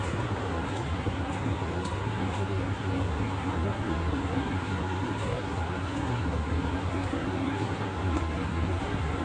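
Steady background noise of an electric fan running, an even rush with a low steady hum in it. Faint small ticks of eating rice by hand and chewing come through now and then.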